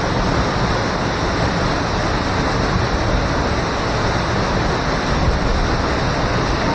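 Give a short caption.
Chatterbox Falls roaring: a loud, steady rush of falling water that holds even throughout.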